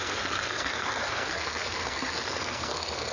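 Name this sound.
stream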